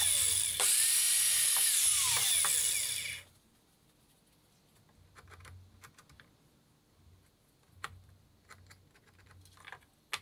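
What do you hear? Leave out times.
Evolution R210SMS+ sliding mitre saw running and cutting into a wooden batten, making repeated depth-limited cuts for a half-lap joint.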